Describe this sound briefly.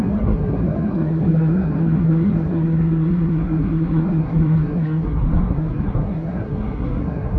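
Steady rumble of an airliner cabin as the jet taxis on the ground after landing, engines at idle.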